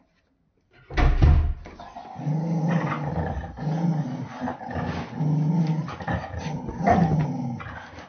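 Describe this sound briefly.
English springer spaniel growling in short pitched bouts.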